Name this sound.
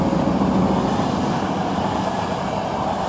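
passenger train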